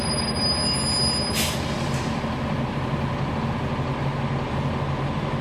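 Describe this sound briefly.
Cummins ISL9 diesel and ZF Ecolife automatic of a NABI 40-ft transit bus, heard from on board while driving: a steady low drone.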